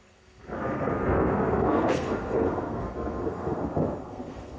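Thunder: a sudden loud rumble breaks in just under a second in, with several sharper cracks within it, then slowly dies away to a low rumble.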